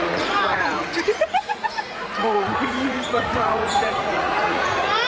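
Basketball game in a gym: voices from the crowd under sneakers squeaking on the hardwood court, with a quick run of squeaks about one and a half seconds in, and the ball bouncing.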